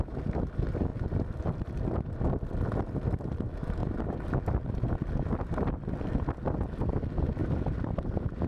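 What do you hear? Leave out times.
Wind buffeting the microphone as an E100 Eagle electric scooter rides along a rough dirt trail, with a steady run of knocks and rattles from the bumpy ground.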